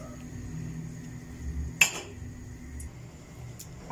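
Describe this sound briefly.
Metal spoon and stainless-steel frying pan clinking on a gas stove.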